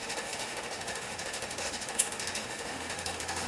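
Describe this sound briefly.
Steady low mechanical hum of a small motor running.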